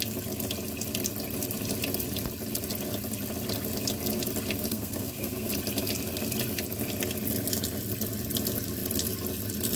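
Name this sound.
faucet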